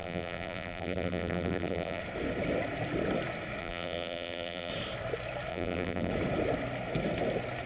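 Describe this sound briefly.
Scuba diver breathing through a regulator underwater.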